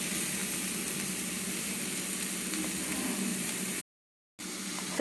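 Tomato and grated-coconut masala frying in a pan with a steady, even sizzle. The sound drops out briefly about four seconds in. Near the end come two short, loud, harsh sounds about half a second apart.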